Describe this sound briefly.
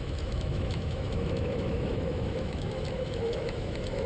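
Steady wind rumble on the microphone and road noise from a bicycle riding along a street.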